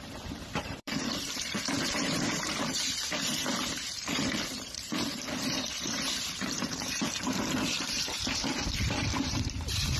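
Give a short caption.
Pork chicharrones sizzling and crackling as they fry in their own lard in a metal tub, stirred with a wooden paddle.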